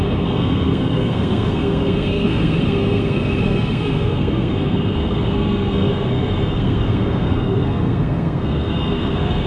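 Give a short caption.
Loud, steady rushing road and traffic noise heard while riding through a road tunnel.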